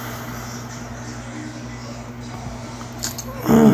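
Steady low hum, then near the end a man's short pained grunt while he squeezes a cyst on his arm.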